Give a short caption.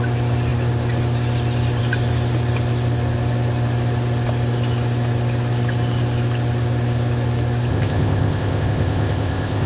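A steady electric motor hum, low and unchanging, with a row of evenly spaced higher overtones over a faint hiss. A few light ticks come through now and then.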